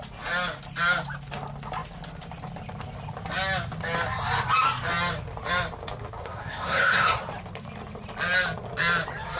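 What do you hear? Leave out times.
Domestic geese honking repeatedly in bursts of calls.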